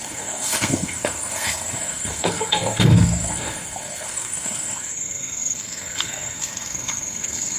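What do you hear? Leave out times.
Steady high-pitched insect buzz.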